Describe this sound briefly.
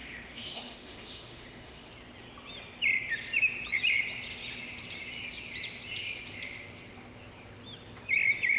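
Birdsong.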